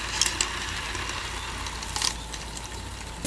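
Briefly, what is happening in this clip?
Garden-scale model train rolling past on track: faint irregular wheel clicks over the rail joints.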